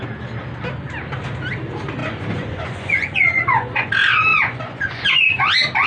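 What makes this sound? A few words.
parrot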